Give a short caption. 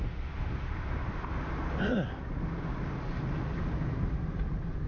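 Storm wind gusting and heavy rain, heard from inside a moving car over its engine and road noise, with wind buffeting the microphone.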